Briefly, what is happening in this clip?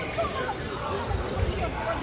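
Badminton play in a large hall with a wooden floor.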